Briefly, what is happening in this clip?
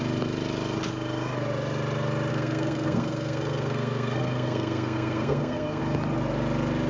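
Small gasoline engine of a hydraulic log splitter running steadily. Its pitch dips several times as the ram is loaded, and there are scattered sharp knocks and cracks from wood being split and handled.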